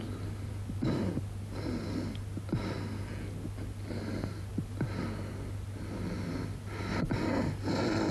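Strained breathing of a man lying wounded from a gunshot, about one breath a second, growing louder near the end. A low steady hum runs underneath.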